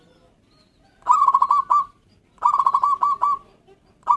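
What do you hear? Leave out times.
Zebra dove (perkutut) cooing: about ten loud, short coos, each a quick rattling run of notes.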